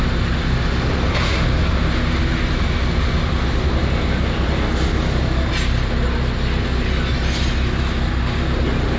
健康一街, Dali Dist., Taichung City - Construction site sound
Next to the construction site, Hot weather, Traffic sound, Binaural recordings, Sony PCM D100+ Soundman OKM II